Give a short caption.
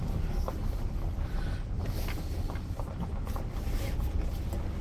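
Pickup truck driving along a dirt road, heard from inside the cab: a steady low rumble of engine and tyres, with a scattering of small rattles and knocks from bumps in the road.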